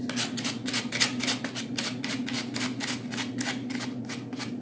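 Fine-grit sandpaper rubbed back and forth over the edge of a baked polymer-clay piece, a quick even run of rasping strokes at about four a second, smoothing its rough edges.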